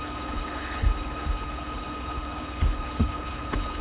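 Steady electrical hum with a few fixed whining tones from the recording setup, with about six faint, short low knocks scattered through.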